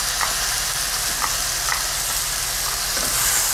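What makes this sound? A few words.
frying food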